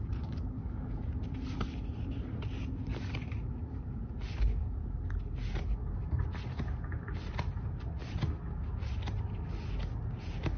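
Cardboard baseball cards flipped through by hand one after another: faint, irregular clicks and slides of card against card.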